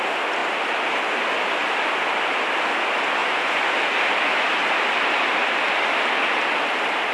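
Strong wind rushing through the trees, a steady hiss that swells about halfway through and eases near the end.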